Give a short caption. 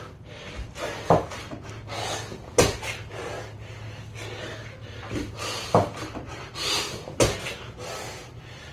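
A man breathing hard from exertion.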